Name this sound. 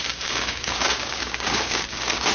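plastic wrap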